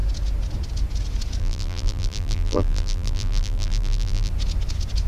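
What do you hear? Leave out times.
Hands and fingers moving close to a foam-covered microphone.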